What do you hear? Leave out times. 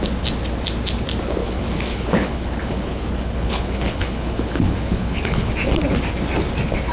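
Puppies scuffling about: many small sharp clicks and scrapes.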